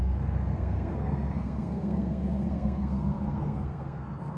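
A steady low outdoor rumble with a light hiss over it, easing off about three seconds in.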